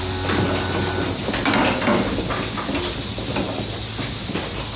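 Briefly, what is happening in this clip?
Automatic suction catheter assembly machine running.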